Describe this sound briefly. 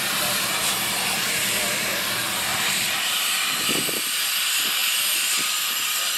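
A cutting torch hissing steadily at the coupler of a coal hopper car during the repair of a broken coupler knuckle.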